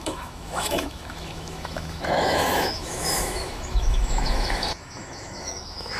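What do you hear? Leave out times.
Intermittent splashing and sloshing of lake water, with rustles and a sharp click of fishing tackle being handled at the water's edge.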